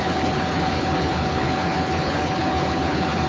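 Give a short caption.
Steady hum and hiss of powered industrial machinery or ventilation in a machine shop, with a steady high whine over a low hum.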